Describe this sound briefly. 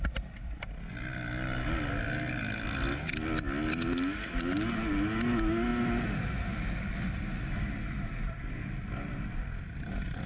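Motocross bike engine heard on board while racing, revving hard up and down through the gears.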